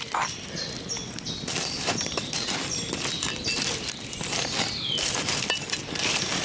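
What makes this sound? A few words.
wood fire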